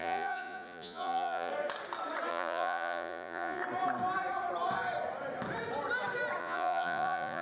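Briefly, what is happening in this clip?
Sound of an indoor basketball game: the ball bouncing and players moving on the hardwood court, under overlapping shouts and chatter from players and spectators, echoing in a large gym.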